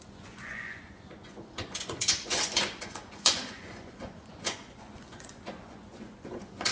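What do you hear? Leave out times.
Hand tool with a Torx T25 bit undoing the screws of a car's plastic engine undertray: irregular short clicks and scrapes of the bit and screws against the plastic.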